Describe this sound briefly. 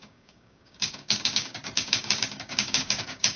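Manual typewriter typed on in quick runs of key strikes.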